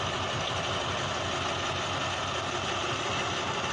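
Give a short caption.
Alsthom diesel-electric locomotive engine idling steadily.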